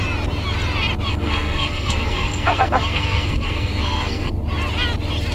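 Many birds chirping and twittering together, with a short run of about four quick, harsher calls about two and a half seconds in. A steady low hum lies underneath.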